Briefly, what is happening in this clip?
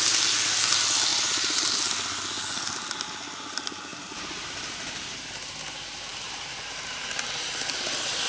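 N-gauge model of a Tobu 6050 series four-car train running on superelevated model track, a steady hissing rumble of small wheels on the rails and the motor car.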